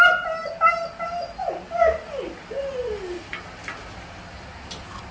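A dog crying in a run of pitched whines and howls, starting with a loud sharp cry and ending with a few falling cries, then stopping about three and a half seconds in. She is distressed at being shut inside away from her owners.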